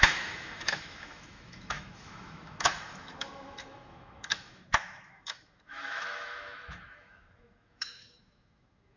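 Sharp clicks and knocks of the locks and latches on Desay X series LED rental display cabinets being worked and snapped shut by hand, about ten in an irregular run. There is a second-long scraping sound about six seconds in.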